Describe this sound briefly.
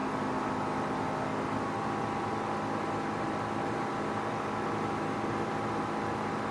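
LCD screen separator machine running with a steady mechanical hum and a few held tones.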